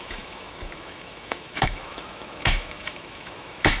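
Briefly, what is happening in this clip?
Axe chopping a dry branch knot held on a wooden stump: about ten sharp chops at uneven intervals, splitting the knot into kindling for a campfire.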